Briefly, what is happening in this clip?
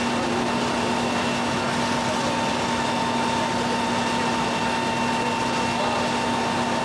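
Steady drone of heavy diesel equipment running at a fire scene (fire apparatus pumping a ladder-pipe water stream, and an excavator), with a constant hum and an even hiss that do not change.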